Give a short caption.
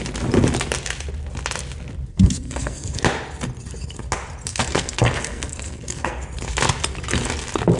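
Blocks of Picsil gym chalk (magnesium carbonate) crushed and crumbled between the fingers: a dense, irregular run of crisp crunches and crackles, with dry powdery rustling between them.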